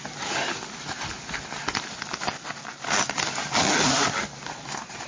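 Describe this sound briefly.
Felt backpack being handled and shifted about.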